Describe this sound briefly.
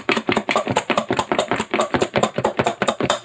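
A lidded stainless-steel bowl of lamb pieces in an oil-and-herb marinade being shaken hard by hand.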